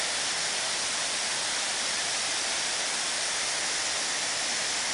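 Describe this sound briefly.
The roughly 40-metre Tzaráracua waterfall on the Cupatitzio river pouring into its pool: a steady, unbroken rush of falling water, more hiss than rumble.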